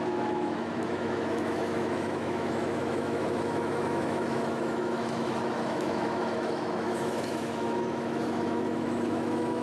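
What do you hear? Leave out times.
Inside a New Flyer D40LF diesel transit bus under way: steady engine and drivetrain whine, its pitch slowly rising and falling with road speed, over road noise.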